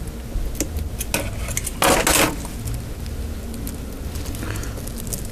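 Scissors and fingers working at the plastic wrapping on a card deck box: a few faint clicks, then two louder sharp snips close together about two seconds in.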